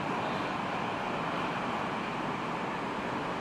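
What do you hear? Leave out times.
A Metrowagonmash 81-765.4 "Moscow-2019" metro train running at speed through a tunnel, heard from inside the car: a steady, loud rushing noise of wheels on rail and air in the tunnel.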